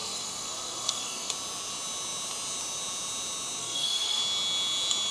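Small USB-powered handheld mini vacuum cleaner running, its tiny motor and impeller giving a steady high-pitched whine. About three and a half seconds in, a new higher tone joins and it gets slightly louder.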